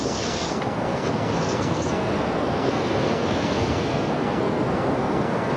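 Loud, steady rushing noise with no clear pitch.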